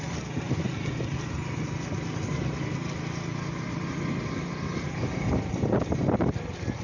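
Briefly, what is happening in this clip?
70cc single-cylinder motorcycle engine running steadily under way on a dirt track, with wind noise over the microphone.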